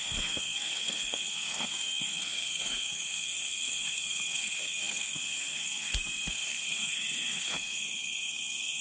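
A steady chorus of insects, several high pitches droning without a break, with a few soft footfalls through grass and a small thump about six seconds in.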